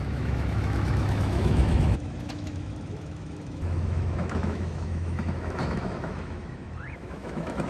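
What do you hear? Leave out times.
Street traffic.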